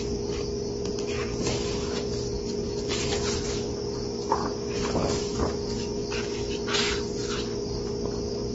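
Pages of a hardcover photo book being turned by hand: several soft paper swishes, over a faint steady hum.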